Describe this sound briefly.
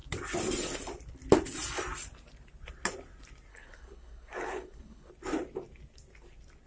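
A spoon stirring and scraping thick Mysore pak batter of gram flour, sugar syrup and oil in a pan, in irregular strokes, with a couple of sharp knocks of the spoon on the pan.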